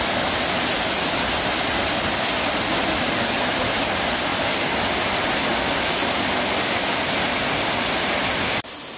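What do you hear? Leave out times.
Rushing water of a mountain waterfall and stream in a rocky gorge, a steady full hiss.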